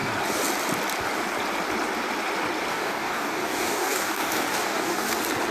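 Shallow rocky stream rushing over stones, a steady even rush of water.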